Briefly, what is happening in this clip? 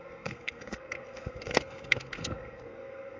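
Small clicks and clinks of alligator clips, test leads and small hand tools being handled on a hard workbench, scattered irregularly over a steady background hum.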